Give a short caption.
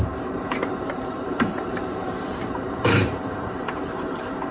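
Bench work on the cassette deck's circuit boards: a few small clicks and taps.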